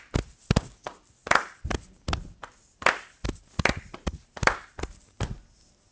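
Body percussion in a steady repeating rhythm: hand claps mixed with pats on the chest and slaps on the thighs, with more than one part layered together.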